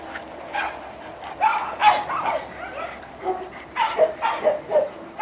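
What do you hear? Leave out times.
Dogs barking and yipping during rough play, in repeated clusters of short calls with pauses between them.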